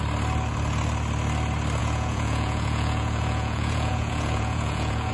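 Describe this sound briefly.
Swaraj 963 FE tractor's diesel engine running steadily while it pulls a reversible plough through the soil.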